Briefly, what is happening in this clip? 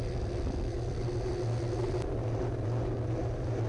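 Wind buffeting a handlebar-mounted action camera, with tyre and road rumble from a gravel bike rolling on pavement: a loud, steady low rush, with a few sudden shifts in the hiss.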